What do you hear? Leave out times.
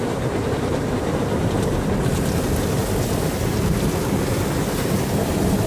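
Automatic car wash heard from inside the car: rotating brushes and water spray scrub across the windows and body in a loud, steady rumble.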